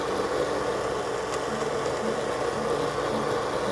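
Countertop blender running steadily on low speed, blending onion soup.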